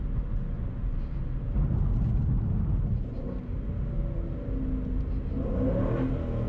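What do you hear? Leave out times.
Ford Mustang GT's 5.0 V8 engine heard from inside the cabin while driving, a steady low rumble with road noise.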